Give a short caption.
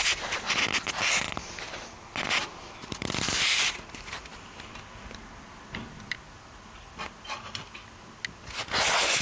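Hands working a licence plate and small metal screws onto a scooter's plate mount: irregular bursts of rubbing and scraping with a few light clicks.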